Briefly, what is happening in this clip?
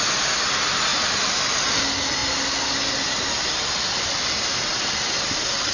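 Bemo H0m model train running on the layout's track, a steady rushing hiss.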